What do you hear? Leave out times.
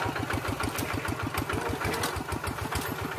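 Single-cylinder diesel engine of a two-wheel hand tractor running steadily, with an even, rapid beat of firing pulses.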